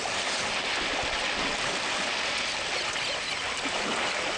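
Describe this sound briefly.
African elephants playing in a pond, sloshing and splashing the water, a steady wash of water noise with small splashes now and then.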